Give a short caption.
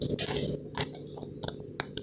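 African grey parrot eating sunflower seeds from a plastic cup, cracking the shells in its beak.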